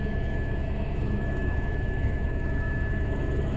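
Helicopter in flight heard from aboard: a steady, loud engine-and-rotor rumble with a thin, constant high whine over it.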